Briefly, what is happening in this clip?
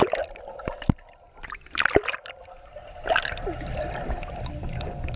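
Pool water splashing and gurgling around a waterproof action camera as it dips below the surface, with several sharp splashes and bubbling.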